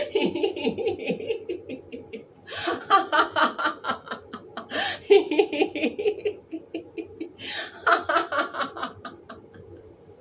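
A woman laughing on purpose as a laughter-yoga exercise: four bouts of rapid "ha ha" laughter, each opened by a sharp breath in. The laughter dies away about nine seconds in, and another breath in follows near the end.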